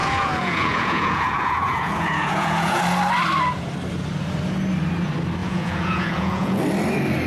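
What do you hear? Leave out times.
Car engines revving up and down as cars are driven hard around a race track, with tyres squealing through the corners.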